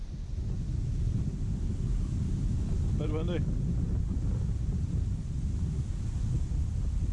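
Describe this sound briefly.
Strong wind buffeting the microphone.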